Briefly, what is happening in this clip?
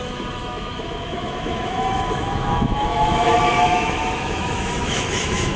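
DB class 442 (Bombardier Talent 2) electric multiple unit pulling away and passing close by. Its traction motors give several whines that climb steadily in pitch as it accelerates, over heavy wheel and rolling noise.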